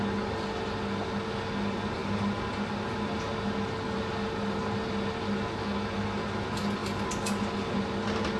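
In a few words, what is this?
furnace inducer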